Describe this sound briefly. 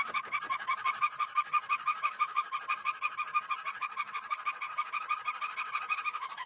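Hacksaw cutting a thin metal rod held in a bench vise.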